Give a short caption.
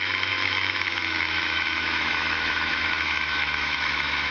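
Paramotor engine and propeller running steadily in flight.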